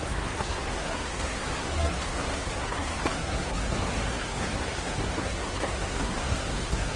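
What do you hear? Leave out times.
Steady heavy rainfall.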